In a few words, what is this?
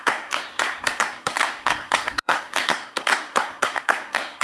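clapping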